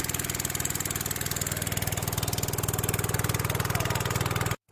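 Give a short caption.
Outboard motor on a long wooden river boat running steadily under way, a low, even engine hum.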